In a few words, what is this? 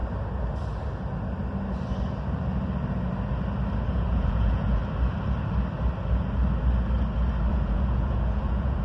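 locomotive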